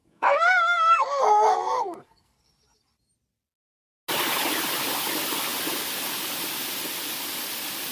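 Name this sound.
dog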